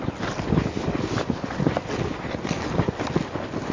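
A colt's hooves walking on grass and dirt: an irregular run of soft footfalls, mixed with a person's footsteps.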